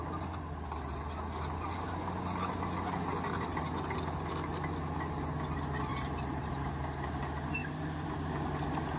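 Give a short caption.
Diesel engine of heavy earthmoving machinery running steadily, its pitch wavering slightly as the load changes.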